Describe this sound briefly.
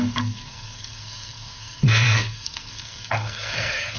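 Wooden spoon stirring diced onion in a non-stick frying pan, with repeated short knocks and scrapes of the spoon against the pan.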